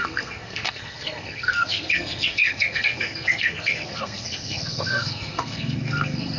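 Domestic chickens clucking and calling as they feed, with a dense run of sharp high-pitched calls about one and a half to three and a half seconds in.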